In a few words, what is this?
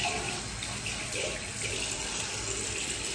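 water tap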